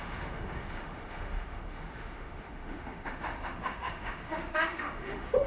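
Small wheels of a homemade wooden trailer and an electric scooter rolling over brick paving as the scooter tows the trailer: a steady rolling noise, with voices coming in near the end.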